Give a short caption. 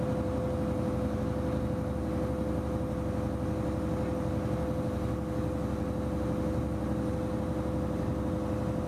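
Class 122 'Bubble car' diesel railcar running along the line under steady power: an even engine drone with one clear, held note over it and no change in speed.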